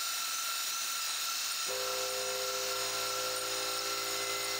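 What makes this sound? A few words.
milling machine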